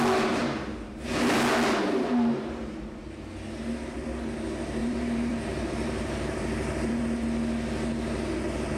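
Fuel-injected GM 502 big-block Chevy V8 crate engine running on an engine dyno. It is revved twice with the throttle blipped in the first couple of seconds, then settles to a steady idle.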